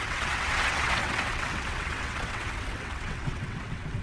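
Applause that swells over the first second and then slowly dies away.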